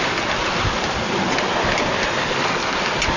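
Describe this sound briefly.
Steady wash of choppy sea water and wind around a sailboat under way, with a few faint ticks.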